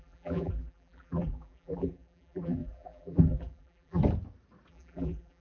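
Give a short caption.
Small waves slapping against the hull of a moored fishing boat.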